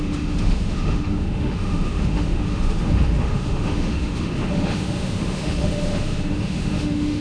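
Hyundai HX220AL excavator's diesel engine running under hydraulic load, with a sharp thump right at the start and a few lighter knocks as the crushed grain bin metal is pressed down.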